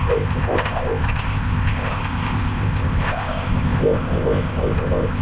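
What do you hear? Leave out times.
Small walk-behind tiller's petrol engine running steadily under load as its tines churn the garden soil. Short pitched calls come in quick groups of three or four over the engine.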